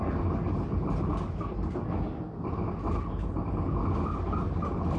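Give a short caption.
TTC Flexity Outlook streetcar running along its rails, heard from on board: a steady low rumble with frequent light clicks and rattles.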